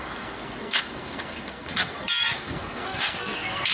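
Metal snow shovel striking and scraping packed snow and ice, sharp knocks about once a second, with a brief ringing metallic scrape near the middle.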